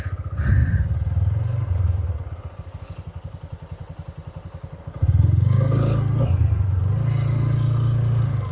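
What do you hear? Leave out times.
Motorcycle engine running with an even, rapid low pulse.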